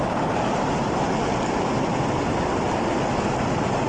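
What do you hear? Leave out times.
Shallow river running fast over rocks and riffles: a steady rushing of water.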